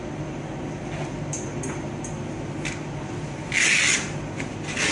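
Gloved hands handling a catheter on sterile drapes: a few light clicks, then two short rubbing rustles, the first the louder, over a steady electrical hum of room equipment.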